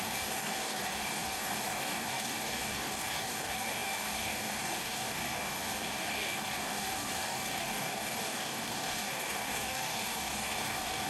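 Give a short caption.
MD 902 Explorer air ambulance helicopter running on the ground with its rotor turning, before lift-off: a steady, even turbine whine with several high steady tones over the rotor and engine noise, unchanging throughout.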